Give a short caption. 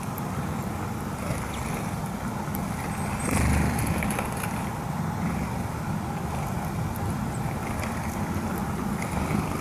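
Steady low rumble of outdoor background noise with short clicks and knocks scattered through it, a few of them louder.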